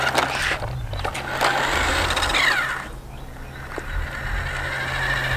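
Toy remote-control UTV driving on concrete: the steady whir of its battery motor and gears with tyre noise, dipping briefly in the middle.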